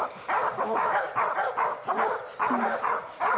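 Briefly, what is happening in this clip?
A pack of bear hounds barking at a black bear treed above them: the steady bawl at the tree that tells the hunters the bear is treed.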